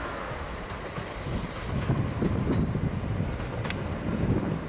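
Passenger multiple-unit train running over pointwork: a low, uneven rumble of wheels with a couple of sharp clicks, mixed with wind buffeting the microphone.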